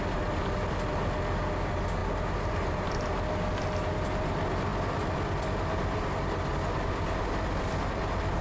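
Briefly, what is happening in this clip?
Scania CN270UB city bus driving, heard from inside the passenger cabin: steady engine hum and road noise.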